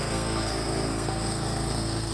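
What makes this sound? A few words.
mulcher engine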